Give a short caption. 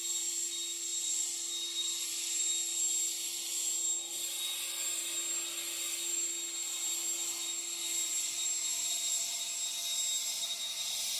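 Harbor Freight Bauer electric leaf blower running steadily at full speed, a constant motor whine over the rush of blown air as leaves are cleared.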